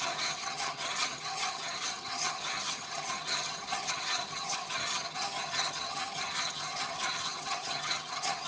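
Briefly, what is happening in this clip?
Green coffee beans rattling and sliding inside a handheld Irijouzu ceramic roaster shaken steadily back and forth over a gas flame, early in the roast before first crack. A steady hiss runs underneath.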